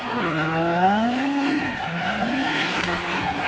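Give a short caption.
Drift cars sliding through corners, their engines revving hard in repeated rising and falling sweeps, with tyres squealing and skidding on the asphalt.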